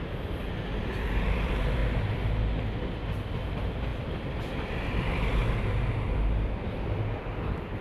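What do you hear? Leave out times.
Street traffic: diesel city buses and cars driving past, a steady low engine and road noise that swells several times as vehicles pass close.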